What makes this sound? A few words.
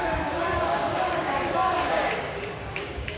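volleyball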